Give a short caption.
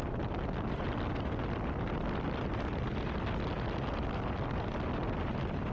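Car driving on a snow-covered highway: a steady, loud rumble of tyres on packed snow and running engine, mixed with wind noise.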